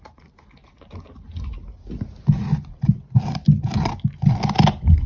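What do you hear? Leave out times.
English cocker spaniel chewing a whole raw carrot.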